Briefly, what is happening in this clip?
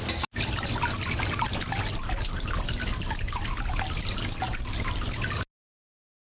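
Running, splashing water with many small bubbling blips.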